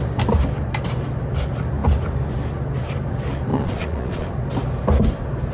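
Rubber spatula scraping and stirring crumbly cookie dough in a stainless steel stand-mixer bowl: soft, irregular scrapes and light clicks against the bowl, with a sharper knock about five seconds in.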